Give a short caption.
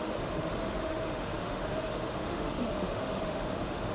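Steady rush of air with a constant whine in an airliner's cockpit, from the ventilation and air-conditioning system running.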